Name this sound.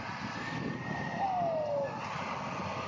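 tractor engine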